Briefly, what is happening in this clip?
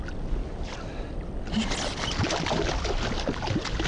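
Low wind rumble on the microphone.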